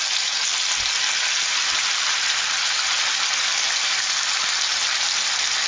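Plantain slices frying in hot oil in a cast-iron skillet, a steady sizzle.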